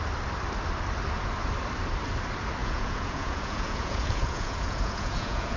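Wind buffeting the microphone outdoors: a steady low rumble under an even hiss.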